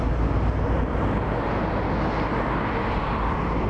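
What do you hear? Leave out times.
Road traffic passing at a roundabout.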